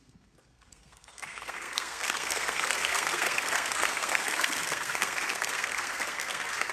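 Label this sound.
applause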